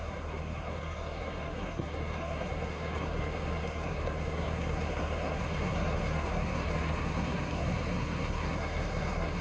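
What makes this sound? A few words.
tractor engine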